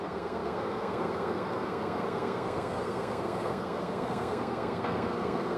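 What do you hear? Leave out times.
Steady low drone of machinery with a rushing, wind-like noise over it.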